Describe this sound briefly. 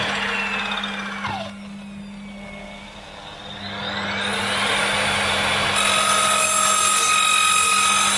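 Evolution sliding mitre saw running and cutting into a timber batten, notching slots with shallow passes rather than cutting through. It runs in two bursts.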